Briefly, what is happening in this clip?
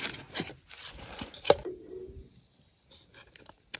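Camp dishes being handled while serving chili. A bowl and spoon are rustled on a wooden table.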